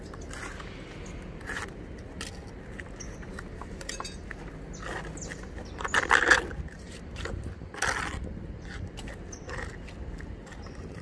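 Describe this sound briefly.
Spatula scraping and spreading thick white filler paste across a fibreglass trench cover: a run of short scrapes.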